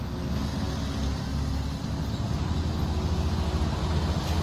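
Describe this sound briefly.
A compact track loader fitted with a Denis Cimaf forestry mulcher head works at a distance, its engine running steadily.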